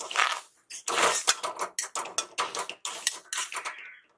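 Metal spatula scraping and knocking against a steel wok in quick repeated strokes, stirring snail meat in sizzling oil.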